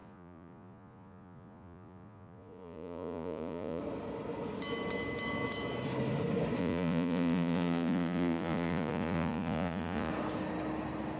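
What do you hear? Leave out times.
Dm7 'Lättähattu' diesel railcar train running past on the rails.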